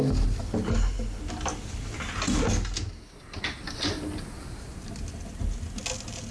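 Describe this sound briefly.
Knocks and rubbing from hands working insulation into a sheet-metal toaster-oven shell, with bursts of muttered voice.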